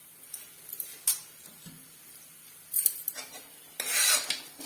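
Steel spoon scraping and stirring ground turmeric as it roasts in a steel kadhai, in scattered strokes. The strokes grow louder about three seconds in and again around four seconds.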